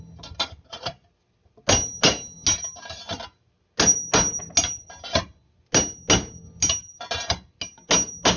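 Hammer blows on the steel plunger of an Oregon bar rail closer set over a chainsaw bar, in short runs of several strikes about every two seconds, each run with a high metallic ring. The tool is pinching the spread rails of the bar's groove closed and even as it is worked down the bar.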